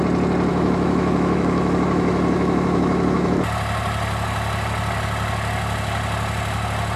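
Side-by-side utility vehicle's engine idling steadily, heard from inside the cab. About three seconds in, the sound cuts to a quieter, duller idle.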